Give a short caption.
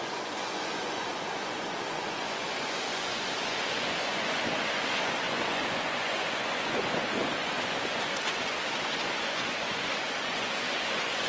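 Ocean surf and wind on the shore.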